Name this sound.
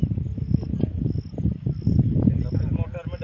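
cricket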